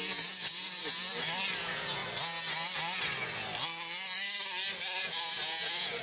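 A 1/5-scale RC car's two-stroke petrol engine revving up and down again and again, its pitch rising and falling, with bursts of high rasping noise on each throttle blip. A steady low drone runs underneath.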